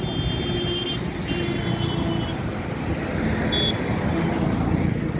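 Road traffic passing close by: a heavy truck and cars, with a steady rumble of engines and tyres. Faint high beeping comes in the first two seconds, and a short high tone about four seconds in.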